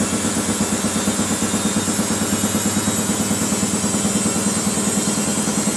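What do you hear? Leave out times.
Samsung WF80 front-loading washing machine in its spin stage.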